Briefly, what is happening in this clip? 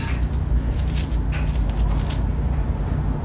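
Cockatoo's beak crunching the dry fibres of a crunchy hamster chew ball: faint, dry crackling clicks in scattered clusters, over a steady low hum.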